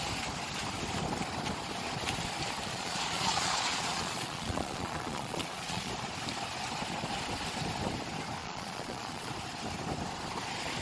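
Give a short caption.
Rough sea surf breaking and washing up a sandy beach, with wind buffeting the microphone.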